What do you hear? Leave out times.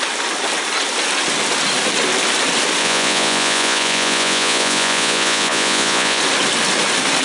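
Rain falling into a puddle of standing water over grass.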